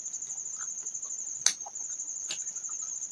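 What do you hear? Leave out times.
Crickets trilling steadily at a high pitch, over scattered sharp clicks and smacks of chewing and of eating rice by hand.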